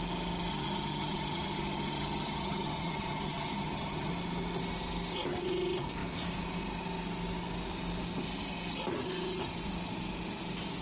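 C purlin roll forming machine running with a steady hum. Twice, about five and nine seconds in, the hydraulic punching station strikes with a sharp bang, each followed by a brief tone.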